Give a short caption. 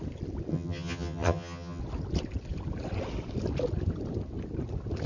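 Wind buffeting the microphone in an uneven rumble, with scattered short sharp knocks.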